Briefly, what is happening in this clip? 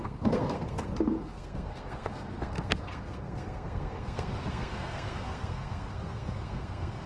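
Fishing gear being loaded into a pickup truck's bed: a cooler, buckets and tackle knocking and clattering against the bed and tailgate.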